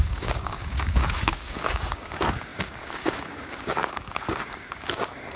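Footsteps crunching through dry grass and brush, with irregular snaps and crackles of twigs and stems underfoot.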